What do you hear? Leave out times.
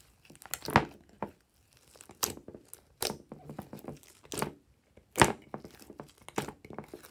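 Hands squeezing and kneading a large blob of glossy pink slime, giving irregular wet crackles and sharp pops, in dense clusters.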